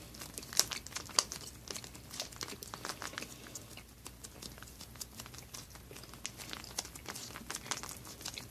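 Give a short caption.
Foil-laminate MRE peanut butter pouch being torn open and handled, crinkling in many short sharp crackles.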